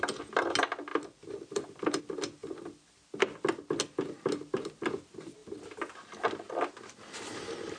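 Rapid metallic clicking and rattling as the chuck of a Bosch PBD40 drill press is turned by hand to clamp a circle cutter's shank.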